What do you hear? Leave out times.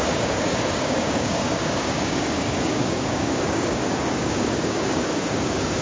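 Mountain stream rushing and cascading over rocks in white water.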